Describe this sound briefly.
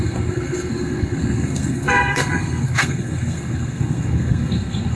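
Street traffic.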